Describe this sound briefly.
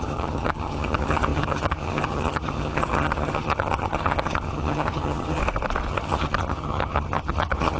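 Kona Stinky full-suspension mountain bike ridden fast down a rooty dirt forest trail: the tyres rumble over the ground while the bike and chain clatter and rattle continually over the bumps, with wind buffeting the microphone.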